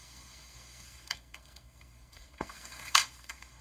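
Scattered light knocks and clicks from a wooden Nishijin Model A pachinko machine cabinet being turned around by hand on a table, the loudest knock about two and a half seconds in.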